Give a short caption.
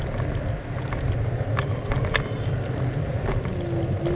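Longboard wheels rolling on coarse asphalt.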